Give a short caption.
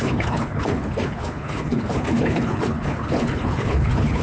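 Water splashing and lapping against the hull of a small fishing boat as it moves across a pond, an uneven run of small splashes over a steady wash.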